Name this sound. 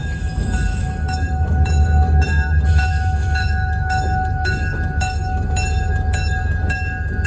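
diesel locomotive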